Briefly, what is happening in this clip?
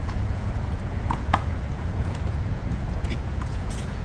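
One-wall handball rally.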